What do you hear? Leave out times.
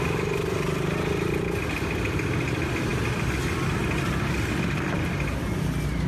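Steady engine hum of street traffic, motor vehicles running close by.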